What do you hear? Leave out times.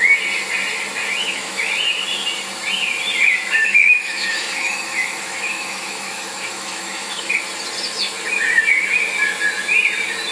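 Songbirds singing: a continuous run of quick, warbling, whistled phrases that keeps going without pause.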